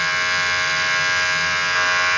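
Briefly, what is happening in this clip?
Handheld electric hair clipper buzzing steadily as it trims a beard.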